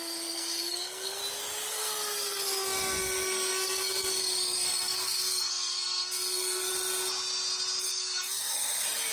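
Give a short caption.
Plunge router on a circle-cutting jig, routing a circular hole in a wooden speaker box: a steady motor whine whose pitch sags and recovers several times as the bit is pushed around the cut.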